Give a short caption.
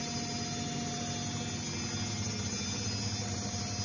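Whirlpool AWE7516 top-loading washing machine spinning up for its final spin at 1000 rpm in service test mode.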